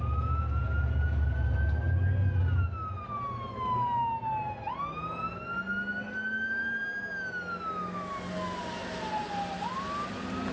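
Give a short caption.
Ambulance siren wailing.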